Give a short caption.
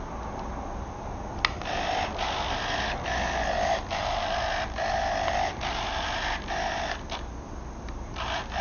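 Small RC aileron servos whirring in a string of short runs as they are driven from a servo tester.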